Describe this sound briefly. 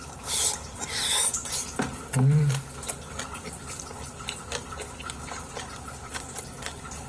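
Close-miked eating sounds: chewing and mouth noises.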